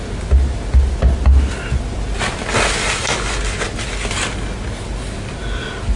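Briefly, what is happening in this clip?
Hands handling a craft journal cover.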